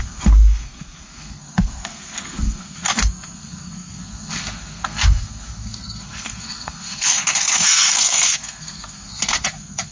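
Camping gear being handled by hand: a nylon stuff sack rustling, with scattered small knocks and clicks, and a longer sliding rustle about seven and a half seconds in as the folding aluminium table is drawn from its bag. Insects chirp steadily in the background.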